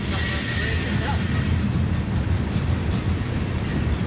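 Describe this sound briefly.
Freight cars of a Norfolk Southern train rolling past: a steady rumble and clatter of steel wheels on rail.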